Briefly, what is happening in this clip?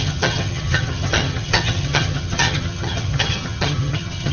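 Minced garlic sizzling in hot oil in a metal wok, with a metal spatula scraping and tapping against the wok as it is stirred.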